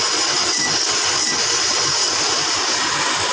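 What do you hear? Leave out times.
Meat band saw running steadily with a high-pitched hiss, its blade cutting beef silverside into cubes, the sound shifting briefly a few times as pieces are pushed through.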